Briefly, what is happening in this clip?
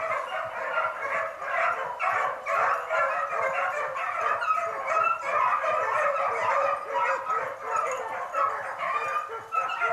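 A pack of beagles baying as they run a rabbit's trail, several voices overlapping without a break.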